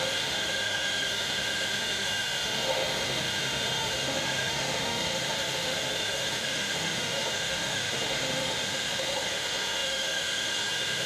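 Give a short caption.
Water-cooled slow-speed cut-off saw running steadily, its fine abrasive disc grinding slowly through stainless steel with a steady whine.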